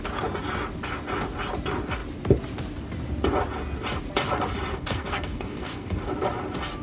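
A Tombow Dual Brush Pen's tip stroking across paper as a word is hand-lettered: faint, short scratchy strokes one after another, with a single light knock about two seconds in.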